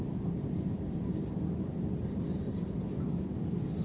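Small paintbrush stroking paint into the grooves of wooden dollhouse siding: faint, quick scratchy strokes over a steady low hum.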